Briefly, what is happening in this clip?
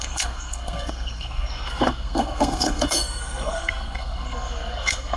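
Steel hand tools clinking against each other and against a metal toolbox as wrenches, a socket and a ratchet handle are picked out and handled: scattered sharp clicks.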